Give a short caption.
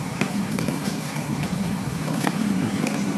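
Domestic cat purring steadily while being petted, with a few light clicks of fur and hands.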